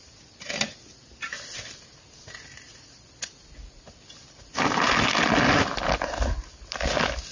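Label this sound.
hoe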